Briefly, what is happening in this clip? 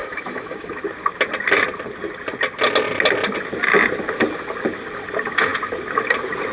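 Water splashing and rushing along the hull of a small sailing keelboat under way, in uneven swells, with occasional short knocks and clicks.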